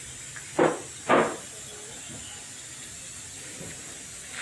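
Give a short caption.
Sharp, short knocks or taps at irregular times.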